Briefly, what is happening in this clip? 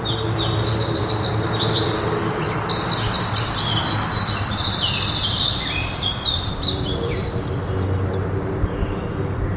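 Background songbirds singing.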